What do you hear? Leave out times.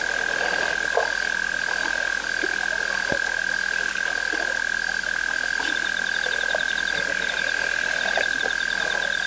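Frog chorus at a night waterhole: a steady, unbroken trilling drone.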